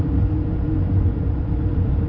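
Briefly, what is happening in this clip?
Airbus A220-300 cabin noise heard near the wing: its Pratt & Whitney PW1500G geared turbofans keep up a steady hum, with two steady low tones over a deep rumble.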